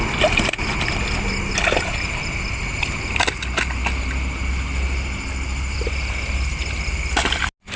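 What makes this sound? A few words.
water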